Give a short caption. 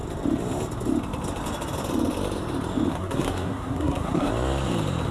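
Dirt bike engine running under way.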